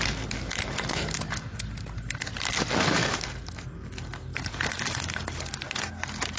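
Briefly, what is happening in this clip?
Plastic snack packaging crinkling and rustling as it is handled: the shrink-wrap of a multipack and the puffed-snack bags themselves.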